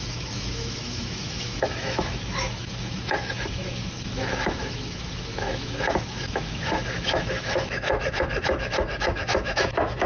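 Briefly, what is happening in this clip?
Chef's knife chopping food on a bamboo cutting board in bursts of quick strikes.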